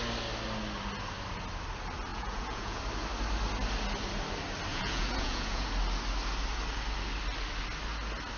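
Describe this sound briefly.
Road traffic passing on a wet street, with tyres hissing on the rain-soaked road.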